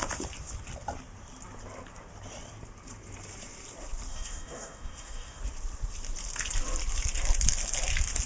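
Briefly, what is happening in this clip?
Water from a garden hose spraying and splattering on wet paving, with a small child's short squeals now and then.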